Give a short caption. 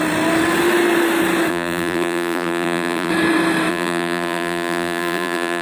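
JCB backhoe loader's diesel engine running steadily at working revs with a high, even whine, its pitch dipping slightly now and then as the backhoe digs, swings and dumps soil. A few short knocks come through.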